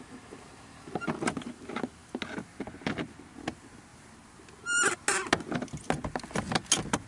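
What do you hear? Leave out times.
Pliers gripping and twisting a stripped screw in a scooter's plastic under-seat compartment.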